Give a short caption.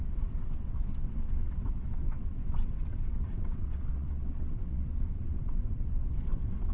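Steady low rumble of a car's engine and tyres on the road, heard from inside the cabin while driving slowly, with a few faint high-pitched tones now and then.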